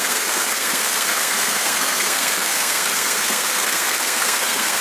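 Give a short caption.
Cataract Falls, a waterfall, rushing in a steady hiss of falling water.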